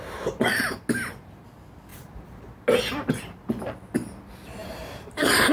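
A man coughing and clearing his throat in several separate bouts, the last and loudest near the end.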